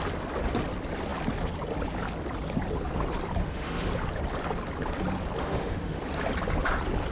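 Water lapping and splashing against the hull of a pedal kayak under way, with wind noise on the microphone. One sharp click or knock near the end.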